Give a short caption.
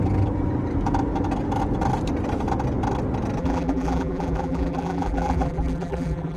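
Inside a 2013 Ford Mustang's cabin while driving: steady road and engine noise, with a dashboard rattle of short clicks and buzzing that comes and goes in spells. Its cause is unknown to the owner.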